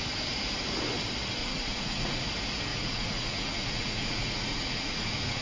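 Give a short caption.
Paper napkin machine running with a steady hiss and a high, even whine, no clear rhythm.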